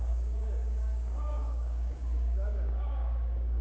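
A steady low hum, briefly dipping about two seconds in, under faint background voices.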